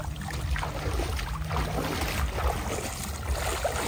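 Shallow floodwater sloshing and splashing irregularly as people wade through it and work a net, over a steady low rumble.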